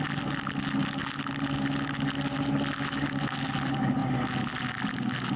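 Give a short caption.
Motorcycle riding at motorway speed through heavy rain: a steady rush of wind and rain noise on the camera, with the engine running underneath.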